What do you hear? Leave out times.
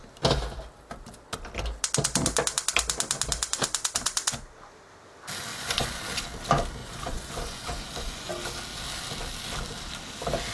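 A run of knocks and clatters from the saucepan and onion slices.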